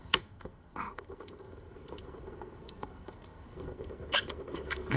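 Screwdriver working tight screws on a metal instrument case, with sharp metallic clicks about half a second in and twice near the end, and a short scrape in between.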